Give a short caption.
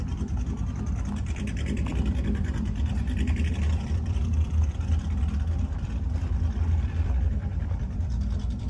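Low, steady rumble of idling vehicle engines.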